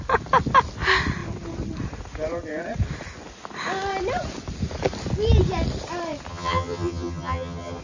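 Indistinct voices of people talking, with pauses, over a low rumble.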